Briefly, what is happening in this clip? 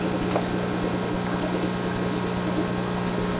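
A steady low electrical hum with a faint hiss.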